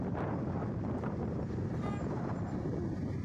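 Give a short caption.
Steady road traffic: cars, vans and buses passing on a multi-lane road below, with wind on the microphone.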